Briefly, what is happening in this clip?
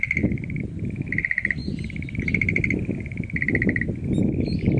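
Outdoor ambience.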